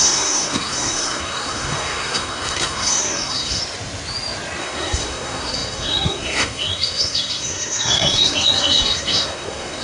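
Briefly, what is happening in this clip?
Small birds chirping: many short high chirps and a few quick trills, repeated throughout.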